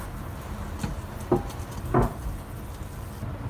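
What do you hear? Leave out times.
Scattered light knocks and clicks of a wooden spoon and frying pan against a stainless mesh strainer while cooled chili oil is strained and the solids pressed out.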